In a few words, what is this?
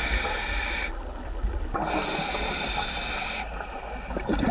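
scuba regulator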